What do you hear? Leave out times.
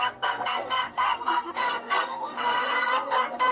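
A mixed flock of laying hens (Rhode Island Red, Barred Plymouth Rock and Black Australorp) clucking and calling all at once in dense, overlapping chatter.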